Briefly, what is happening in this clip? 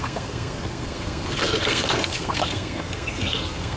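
Shovel blade reached into shallow pond water and dragged through it, giving small splashes and sloshing.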